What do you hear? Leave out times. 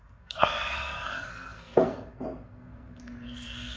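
A person's breath noises close to the microphone.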